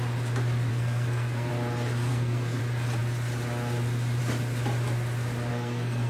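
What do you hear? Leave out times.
A steady low machine hum, with soft wet squishing as the blood, glass-noodle and vegetable filling for blood sausage is kneaded by rubber-gloved hands in a steel tub.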